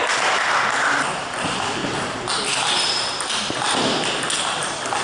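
Sports-hall ambience between table tennis points: a few scattered taps of a celluloid ping-pong ball, with faint voices echoing in the hall.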